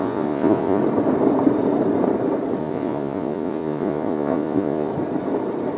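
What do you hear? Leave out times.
Basaltic lava fountain erupting from a vent: a steady low rushing noise of gas and lava jetting out, with a few faint crackles.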